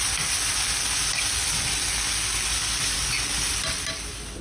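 Ground meat and chopped bell peppers sizzling in a stainless steel skillet as a utensil stirs them, with a few sharp clicks of the utensil against the pan. The sizzle cuts off abruptly near the end.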